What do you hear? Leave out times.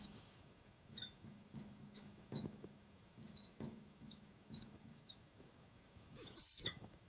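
Marker squeaking and tapping on the glass of a lightboard during writing: a string of short, high squeaks.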